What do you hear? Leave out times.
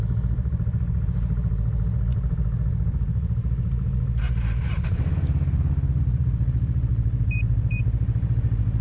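Ski-Doo snowmobile engines idling just after being started.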